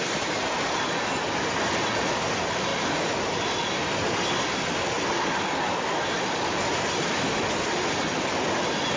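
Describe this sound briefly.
Norfolk Southern freight train of covered hopper cars rolling past close by: a loud, steady noise of steel wheels running on the rails.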